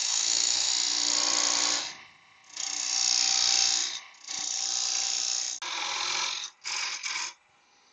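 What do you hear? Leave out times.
Narrow lathe tool cutting into a spinning wooden blank with a hiss, in five passes.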